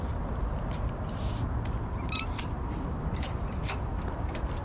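Steady low outdoor rumble, with scattered short sharp clicks and taps.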